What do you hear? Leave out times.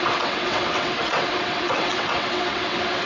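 Short clicks and knocks of T8 LED tubes being fitted into a fluorescent fixture: the bi-pin ends sliding into the plastic end sockets and the tubes twisted into place against the metal housing. A steady low hum runs underneath.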